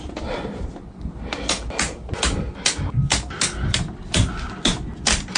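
Toggle switches on a Sea Ray boat's electrical switch panel being flipped one after another: about a dozen sharp clicks, roughly three a second, starting about one and a half seconds in.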